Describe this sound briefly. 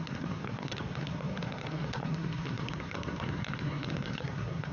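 Raindrops pattering irregularly on a surface close to the microphone, as scattered sharp ticks and crackles over a steady low hum.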